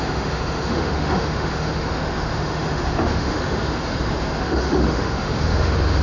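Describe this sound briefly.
Automated side-loader garbage truck running, its hydraulic arm dumping a cart and lowering it back down, with a few sharp clunks.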